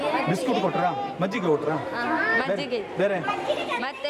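A crowd of children talking at once into a microphone, many high voices overlapping with no pause.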